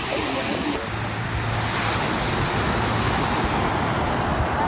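Ocean surf breaking and washing up a sandy beach, with wind rumbling on the microphone. A faint low hum comes in about a second in and fades a couple of seconds later.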